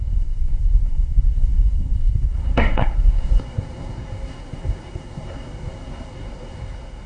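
A low rumble, broken about two and a half seconds in by two quick, sharp knocks. The rumble then cuts off, leaving only faint room tone.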